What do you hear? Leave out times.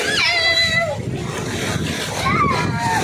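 Sea water splashing and sloshing around people playing in the shallows, with voices calling out over it throughout.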